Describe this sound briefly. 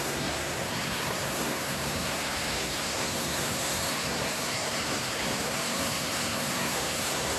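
Small mountain creek waterfall and cascade pouring over rocks.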